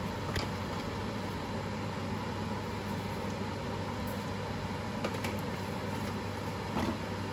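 A steady mechanical hum with a low drone, like a small motor running, with a few light clicks over it: one about half a second in and a sharper one near the end.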